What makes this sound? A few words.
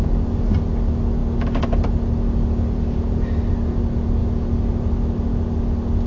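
machine hum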